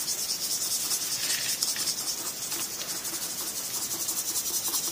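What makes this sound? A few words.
paintbrush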